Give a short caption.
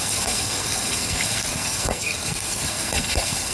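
Steady sizzle of food frying in a pan, with sharp clicks and knocks of a utensil stirring against the pan.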